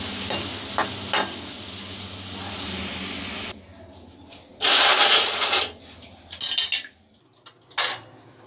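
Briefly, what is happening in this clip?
Golgappa puris deep-frying in hot oil in a steel kadhai: a steady sizzle with frequent sharp clinks of a steel ladle against the pan.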